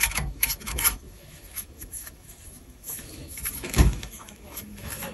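A quick cluster of light metallic clicks and scrapes from a steel pin punch worked in a barrel-pin hole in a muzzleloading rifle's wooden stock, followed about three and a half seconds in by a single dull thump.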